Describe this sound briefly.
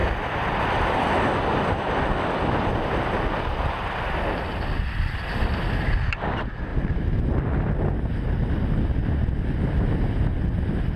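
Wind buffeting an action camera's microphone during a ski run.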